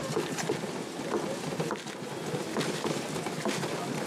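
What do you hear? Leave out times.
Food-stall clatter: many irregular clicks and light knocks over a steady background hiss.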